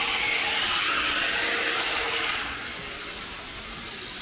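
A loud, steady hissing rush that drops away about two and a half seconds in, leaving a fainter hiss.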